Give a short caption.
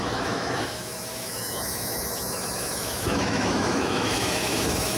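A vacuum cleaner running with its hose nozzle worked over a cat's fur.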